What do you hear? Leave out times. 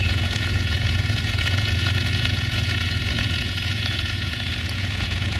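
Steady rain falling, a continuous hiss with the patter of many drops.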